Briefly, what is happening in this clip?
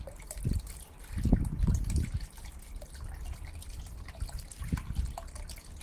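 Small submersible fountain pump jetting water up in a shallow tub, the water splashing and dripping back onto the surface in a steady patter.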